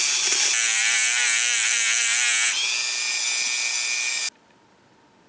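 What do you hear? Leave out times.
A high-speed rotary tool with a sanding disc grinds down a protruding screw head on a cast-iron press frame.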